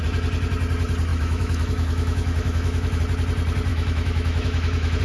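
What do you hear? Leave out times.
2015 Polaris RZR 900's ProStar parallel-twin engine idling steadily, with an even low pulsing exhaust note.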